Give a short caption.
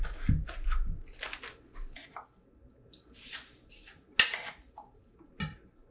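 Napa cabbage being cut with a knife and pulled apart by hand: irregular crisp crunching and tearing of the leaves and core, with a couple of sharp knocks.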